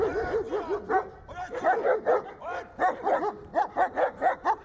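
German Shepherd barking over and over in quick short barks, about three a second.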